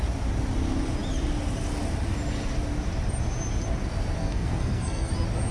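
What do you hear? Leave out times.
Street traffic noise.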